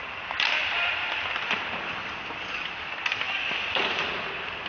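Ice hockey play echoing in an indoor rink: a sharp crack of stick or puck about half a second in, then a few fainter knocks, over a steady hiss of rink noise.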